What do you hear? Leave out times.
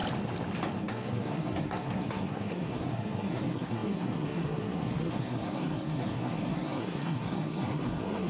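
Bubble-type washing machine's tank of water churning hard with air bubbles: a steady rushing, bubbling water noise as the fish are washed.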